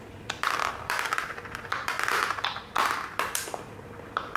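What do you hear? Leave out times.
M&M's candies being popped out of a green silicone pop-it toy as its bubbles are pushed through from below, the hard-shelled candies clicking and bouncing on a hard table. Dozens of sharp, irregular clicks and taps, many in quick little clusters.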